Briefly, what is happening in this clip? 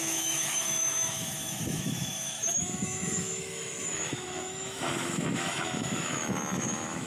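Radio-controlled model helicopter spinning up and flying: a high steady whine over the rush of its main rotor, swelling and fading as it swings around in inverted hurricane circles.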